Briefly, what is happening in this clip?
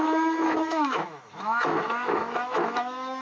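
Handheld stick blender running in a pot of beetroot, puréeing it. The motor's pitch sags and wavers as the blades chop through the chunks, with many small clicks.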